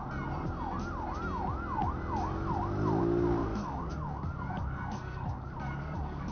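A siren sounding in a fast repeating pattern of falling sweeps, about two a second, over steady low road and engine noise. About two and a half seconds in, a lower pitched drone rises and falls for about a second and is briefly the loudest sound.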